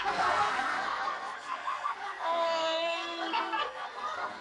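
Women laughing, breathy and choppy, with one long held vocal note about two and a half seconds in.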